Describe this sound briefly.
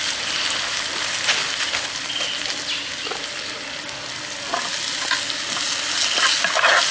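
Garlic, shallots and chili sizzling in hot oil in a square pan.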